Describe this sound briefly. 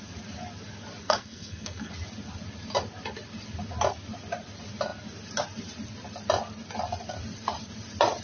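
Shrimp and scallops sizzling in butter in a nonstick frying pan, with a spatula scraping and tapping the pan at irregular moments as they are stirred.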